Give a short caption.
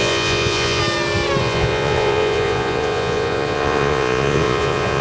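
Radio-controlled model plane's motor and propeller whining as it flies high overhead: a steady drone of several tones at once.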